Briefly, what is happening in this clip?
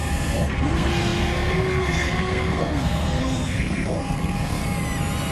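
Small electric motors of a Huina radio-controlled toy excavator whining as it works its boom and swings its upper body, the whine rising and falling in pitch over a steady higher tone.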